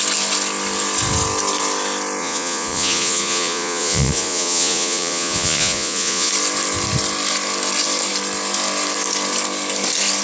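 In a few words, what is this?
sprayer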